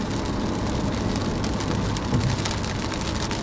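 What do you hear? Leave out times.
Rain falling on a car's body and windshield: a steady, dense patter with scattered sharper drop hits.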